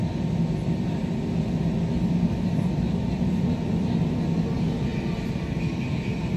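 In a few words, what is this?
airliner cabin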